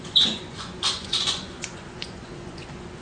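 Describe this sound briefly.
Close-up wet mouth and eating sounds of oatmeal being taken off a spoon.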